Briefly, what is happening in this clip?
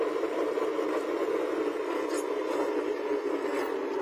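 Wheeled excavator's diesel engine running steadily as the machine travels, heard from the cab as a thin, even drone with little bass.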